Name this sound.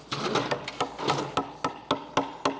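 chisel and mallet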